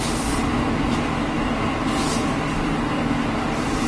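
Steady low room hum, with a few faint soft swishes of tarot cards being handled and slid across a cloth-covered table.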